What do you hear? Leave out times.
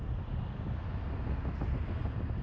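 Wind buffeting the microphone of a camera on a moving car, a steady low rumble over the hiss of road and traffic noise.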